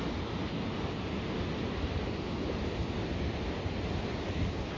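Stormy sea surf breaking on a sandy beach, a steady wash of waves, with wind buffeting the microphone.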